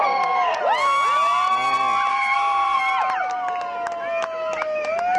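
A crowd of people cheering and whooping, with several long held yells overlapping, as a wave of triathlon swimmers sets off into the water.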